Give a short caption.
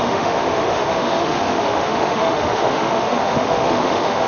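Steady background noise with a faint steady hum running through it, unchanging throughout.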